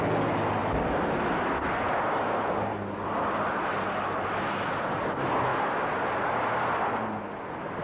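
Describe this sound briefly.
Steady road-traffic noise.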